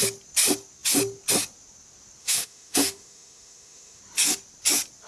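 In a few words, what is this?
wire wheel grinder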